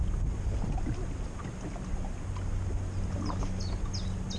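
Low wind rumble on the microphone under a faint steady hum; from about three and a half seconds in, a small songbird gives a run of quick falling chirps, about three a second.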